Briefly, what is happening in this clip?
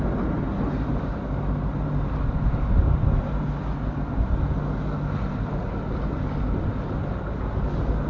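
A sailboat's engine running steadily under way in strong wind, with wind buffeting the microphone and water rushing along the hull.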